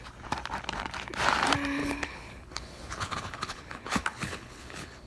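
Packaging rustling and crinkling as a handcuff box and its paper wrapping are opened and handled, loudest near the start and again around one and a half seconds in, then a few small clicks and rustles.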